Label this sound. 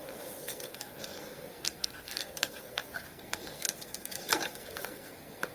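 cable handling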